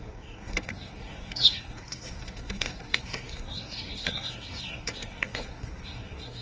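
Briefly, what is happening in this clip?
An American robin splashing and fluttering its wings in a shallow bird bath, with scattered sharp splashes, over near-continuous high chirping and twittering of birds.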